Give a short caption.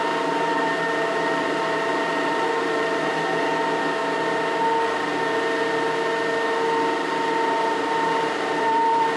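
Single-jet, vertical-axis Pelton micro-hydro turbine and its directly coupled permanent-magnet generator running steadily. It makes a steady whine of several fixed tones over an even rushing noise.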